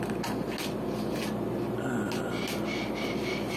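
Steady low hum of room noise with a handful of short, sharp clicks and taps from handling, the loudest about half a second in.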